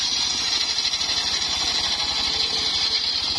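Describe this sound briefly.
Homemade engine-driven circular saw running steadily while ripping acacia planks, a high whine over the engine.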